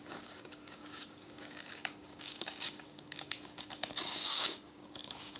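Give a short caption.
A cardboard box being opened by hand and the spray bottle slid out: scratchy crinkling and tearing of the card.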